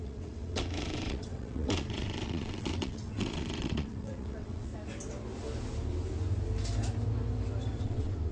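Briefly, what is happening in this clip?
Inside a moving Scania N230UD Alexander Dennis Enviro 400 double-decker bus, heard from the upper deck: the body and fittings creaking and rattling over a steady engine drone.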